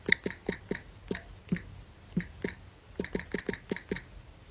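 Soft taps of typing on a phone's touchscreen keyboard: an irregular run of quick clicks, very faint, with a short break a little under two seconds in.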